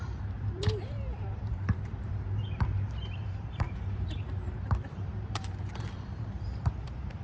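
A ball bouncing on the concrete court, a sharp knock about once a second, over a low steady rumble.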